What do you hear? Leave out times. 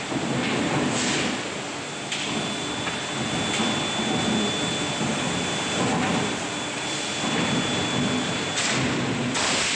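Hot-forging press at work.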